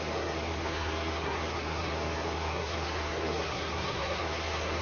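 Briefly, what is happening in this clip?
Cessna 172P's four-cylinder piston engine and propeller at climb power just after takeoff, a steady low drone mixed with an even rush of air and hiss.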